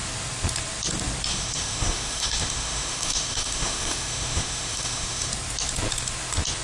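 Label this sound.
computer mouse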